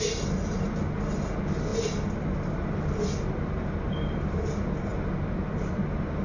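Dry vermicelli being poured from a glass jar into a stockpot of oil, heard as a few short bursts of hiss over a steady low rumble.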